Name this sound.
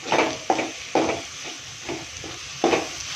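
spatula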